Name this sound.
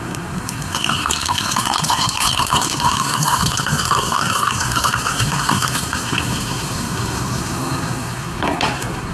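water pouring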